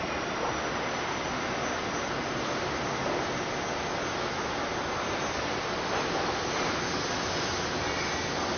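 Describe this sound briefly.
Steady rumbling running noise of a moving vehicle heard from inside.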